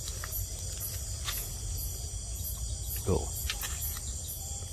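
Crickets chirping steadily, a high-pitched pulsing trill, over a low rumble.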